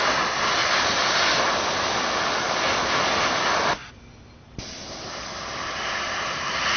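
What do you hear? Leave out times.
Airbrush spraying paint.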